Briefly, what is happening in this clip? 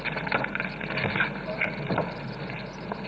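Room tone of a large hall's sound system.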